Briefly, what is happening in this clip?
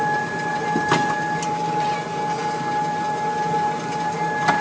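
Electric treadmill running, its motor giving a steady whine over a low belt hum. A few light knocks and taps.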